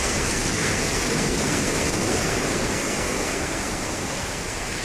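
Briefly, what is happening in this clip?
Sea surf.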